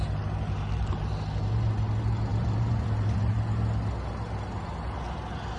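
A low, steady engine drone with a light rushing haze. It swells about two seconds in and eases off after about four.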